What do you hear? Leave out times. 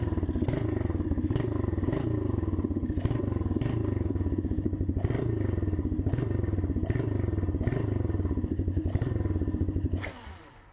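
Pit bike's tuned 110cc Honda-type four-stroke engine with a gutted 125 exhaust.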